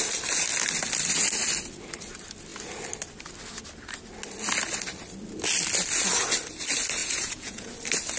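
Irregular rustling and crinkling of dry fallen leaves and a mesh bag as mushrooms are picked and bagged by hand, with a few sharp clicks.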